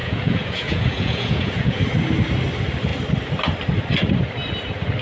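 A phone's cardboard retail box and its accessories being handled, with about three sharp clicks and taps in the second half as the charger and coiled cable are lifted out. Under them runs a steady low rumble.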